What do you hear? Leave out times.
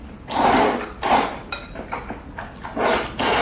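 Noodles being slurped from chopsticks, with wet chewing, in a run of separate loud slurps. After a short break near the two-thirds mark the slurping comes thicker and more continuous.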